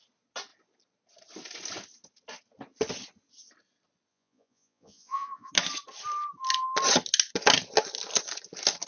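Cardboard trading-card boxes and packs being handled on a table: scattered clicks, taps and a short rustle. About five seconds in, a person whistles a few short notes at nearly one pitch, over a quick run of clicks and knocks as the next hobby box is set down and moved.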